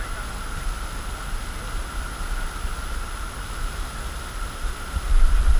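Wind rumbling on the camera's microphone, gusting much louder about four and a half seconds in, over a faint steady high-pitched tone.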